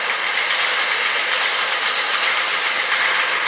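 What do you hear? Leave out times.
Contemporary percussion trio playing objects on tabletop setups, making a dense, steady wash of noise with a few faint held tones running through it.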